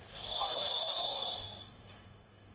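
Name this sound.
breathing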